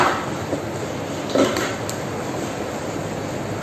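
Brief knocks and clatters of small plastic bottles being handled: the loudest right at the start, a smaller one about one and a half seconds in, and a faint one near the end, over low room noise.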